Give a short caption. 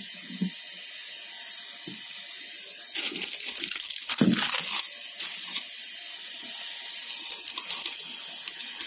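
Plastic film crinkling as it is fitted around plastic bird-food jars, with scattered knocks of the jars being handled on a wooden table, over a steady hiss.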